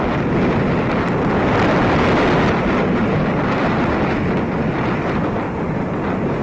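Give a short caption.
Steady wind rushing over the microphone of a bicycle-mounted action camera while riding, with tyre and road rumble underneath. A few soft knocks come through from bumps in the path.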